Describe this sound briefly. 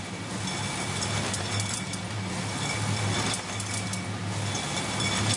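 WA Flex 514 case-packing machine running.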